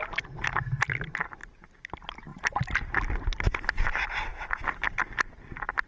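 Water sloshing and splashing around an action camera at the waterline, with many sharp clicks and knocks on its housing as it dips in and out of the water.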